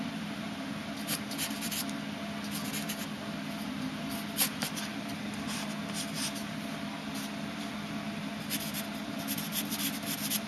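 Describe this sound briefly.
Wooden graphite pencil scratching across sketch paper, in short bursts of quick strokes with pauses between them, over a steady low hum.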